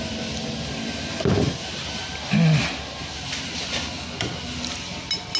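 Steel parts of a Bosch diesel injection pump's timer clinking together as the metal cover plate is handled and fitted onto the oil-filled timer housing: a knock about one and a half seconds in, then a quick run of four light, ringing clinks about five seconds in.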